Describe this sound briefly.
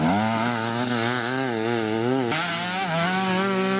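Enduro motorcycles revving hard one after another on a dirt course. The engine pitch climbs and drops quickly with throttle and gear changes, and the sound breaks off and changes abruptly several times as one bike gives way to the next.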